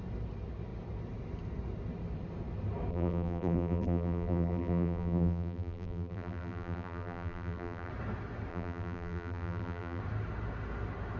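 Sunrise Express 285 series electric sleeper train running, a steady low rumble of wheels on rail heard from inside the compartment. It swells louder for a couple of seconds about three and a half seconds in.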